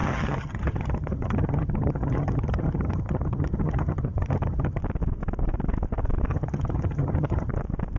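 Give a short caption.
Wind buffeting the microphone of a camera filming from a moving car, over the rumble of the car on the road.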